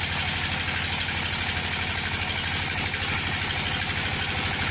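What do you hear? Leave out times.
Band sawmill running steadily with a low machine drone as its blade saws a log lengthwise into slabs.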